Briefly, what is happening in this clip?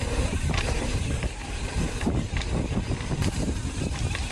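Wind buffeting a body-mounted camera's microphone over the tyre roar and chassis rattles of a mountain bike descending a rough dirt downhill trail, with many small knocks from roots and rocks.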